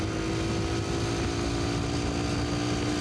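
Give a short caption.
A vehicle engine running under way with road and wind noise.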